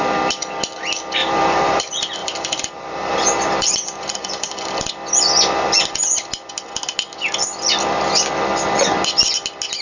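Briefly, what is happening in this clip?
Chef's knife chopping onion and garlic on a cutting board: many quick, uneven knocks of the blade striking the board.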